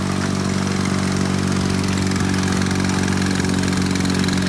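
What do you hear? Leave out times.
The twin Lawn-Boy D-series two-stroke engines of a 1963 Lawn-Boy Loafer riding mower running steadily as it drives across the lawn.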